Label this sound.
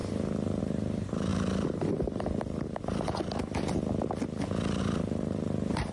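cat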